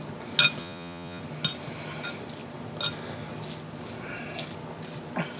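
Metal fork clinking and scraping against a bowl while stirring ramen noodles: a few light, spaced-out clinks.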